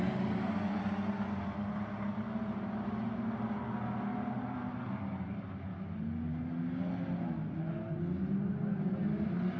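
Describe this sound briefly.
A pack of standard saloon race cars running on a dirt speedway oval, many engines at once. Their revs rise in repeated overlapping sweeps as the cars accelerate.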